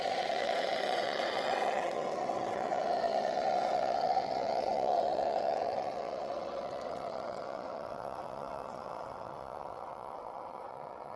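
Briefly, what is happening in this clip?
Radio-controlled scale GAZ-66 truck driving over loose sand, its motor and drivetrain running with a steady whine, with rattling and scraping from the tyres and body.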